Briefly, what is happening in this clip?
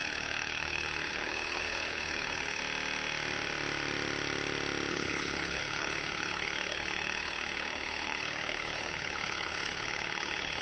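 Milwaukee 2720 M18 Fuel cordless reciprocating saw running steadily at speed, its blade cutting through a tree trunk close to the ground, with a steady high whine over the chatter of the blade.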